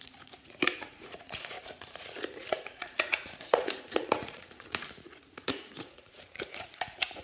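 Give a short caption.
Green glitter slime being squeezed and pulled out of a soft clear plastic container, the plastic crinkling and the sticky slime giving irregular crackles and pops.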